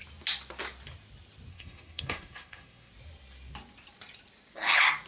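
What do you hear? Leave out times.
Indian ringneck parakeet bathing in a water dish: scattered small splashes and ticks.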